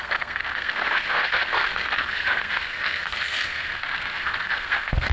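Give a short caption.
Wind and trail noise on a mountain bike's action camera at speed down a dirt descent: a steady rush with many small rattles and clicks from the bike and the rough ground.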